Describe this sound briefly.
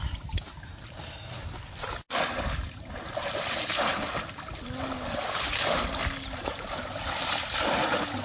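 Shallow pond water splashing and sloshing as people wade and thrash through it with their hands and a bamboo polo cone fish trap. It comes in irregular bursts.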